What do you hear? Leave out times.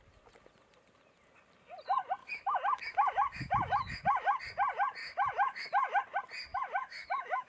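Plains zebra calling.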